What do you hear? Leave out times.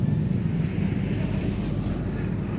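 Steady low rumble of outdoor background noise, with a few faint short high chirps over it.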